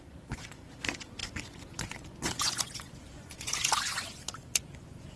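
Light splashing and dripping water with scattered small clicks as a small, just-landed tilapia is handled on the fishing line, with a brief louder splash about three and a half seconds in.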